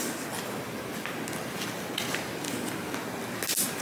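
Plastic zip-top bag being pressed shut by hand: a few faint clicks and a brief plastic crinkle near the end.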